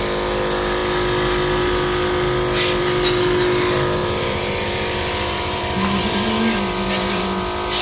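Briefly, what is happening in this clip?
Electric diaphragm pump of a Hymatic portable sprayer running with a steady hum.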